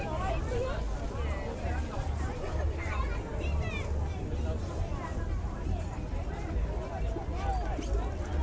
A walk along Brighton Pier April 26th 2008 3pm.